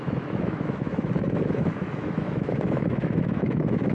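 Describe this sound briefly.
Steady riding noise from a motorbike moving through town traffic: its engine running with the rush of moving air.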